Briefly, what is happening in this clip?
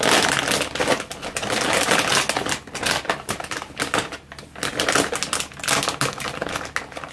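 A Ritz Crisp & Thins snack bag crinkling and rustling as it is pulled open by hand.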